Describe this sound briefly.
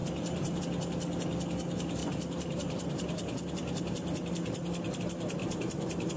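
Automatic three-lane V-fold hand towel paper machine with glue lamination running: a steady hum under a rapid, continuous mechanical clatter from its rollers and folding mechanism.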